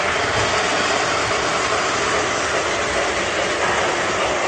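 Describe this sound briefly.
O scale model passenger train rolling along its track close by, a steady rumble of wheels on the rails.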